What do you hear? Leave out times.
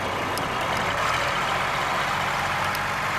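Ford tractor diesel engines working under load as they pull potato de-stoners, a steady engine note over broad machinery noise from the de-stoner.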